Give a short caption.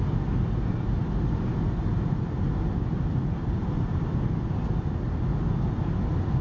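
Steady low rumble of a Boeing 757-200's cabin on approach to landing: engine and airflow noise heard from inside the passenger cabin, even in level throughout.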